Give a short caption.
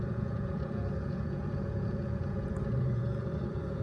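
Tree-service equipment engine running steadily at idle, a low even drone.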